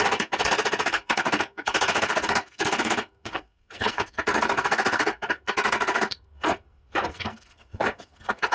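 Short bursts of a rapid-fire power tool working the sheet steel of an old truck running board, about ten bursts each under a second long, with a couple of single sharp knocks between them near the end.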